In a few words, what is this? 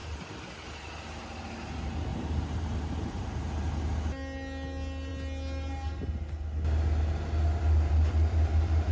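train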